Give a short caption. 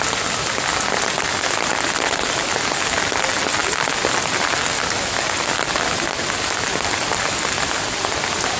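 Steady rain falling on wet rock, with frequent sharp drops striking close by at irregular moments.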